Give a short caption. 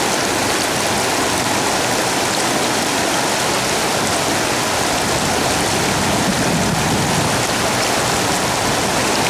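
Fast-flowing river current rushing steadily.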